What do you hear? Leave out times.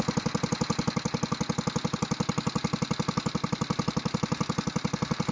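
Gibson Model D garden tractor's single-cylinder air-cooled engine idling steadily, its firing pulses coming in a fast, even beat.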